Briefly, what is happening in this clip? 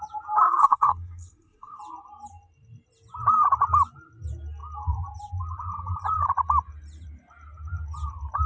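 Caged zebra dove (perkutut) singing.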